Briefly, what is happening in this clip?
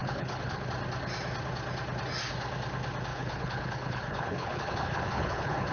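Skoda 706RT six-cylinder diesel of a 1977 Jelcz 272MEX city bus running, heard from inside the cabin near the front, its note shifting a few times with engine speed.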